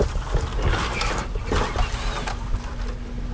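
Fibreglass stepladder carried through a hedge: leaves and twigs rustling and scraping along its rails, with knocks of the ladder, the sharpest right at the start.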